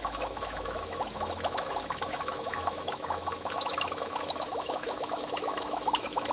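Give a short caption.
Aquarium water bubbling and splashing at the surface where a tube feeds into the fry tank, a quick, continuous crackle of small bubbles over a steady hum.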